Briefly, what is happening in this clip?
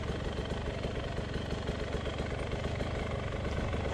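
Beta RR 300 two-stroke single-cylinder motorcycle engine running steadily.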